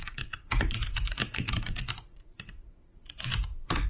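Typing on a computer keyboard: a quick run of keystrokes about a second in, then a few scattered keys and a sharper, louder keystroke near the end.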